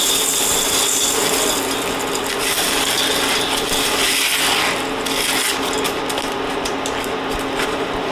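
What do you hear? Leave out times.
Small clinks and rattles of kitchen utensils or dishes being handled over a steady low hum.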